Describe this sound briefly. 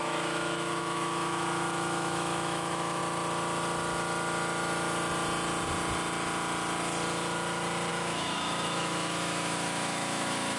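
Diamond blade of a Park Industries Saber 5-axis CNC bridge saw cutting a stone countertop slab under water spray.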